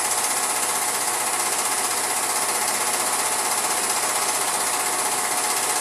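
Film projector running: a continuous mechanical whir with a steady tone, unchanged throughout.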